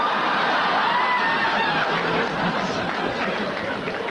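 Studio audience laughing: a big laugh breaks out all at once and carries on, easing a little near the end.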